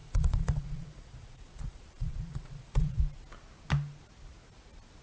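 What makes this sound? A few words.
keyboard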